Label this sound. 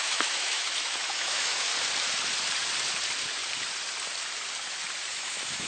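water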